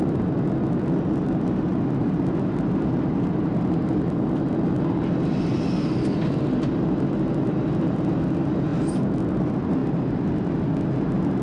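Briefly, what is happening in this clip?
Steady, low engine and airflow noise inside an airliner cabin in flight.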